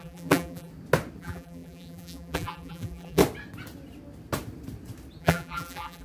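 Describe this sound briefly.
Taekwondo kicks landing on handheld kick paddles.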